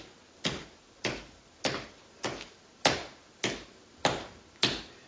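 Footsteps of a person marching in place in sneakers on a hardwood floor: about ten even thuds, a little under two a second.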